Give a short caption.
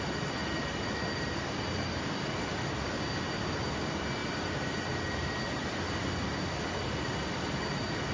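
TAI T625 helicopter hovering low: its twin turboshaft engines give a steady high whine of several held tones over the dense rush of the main rotor.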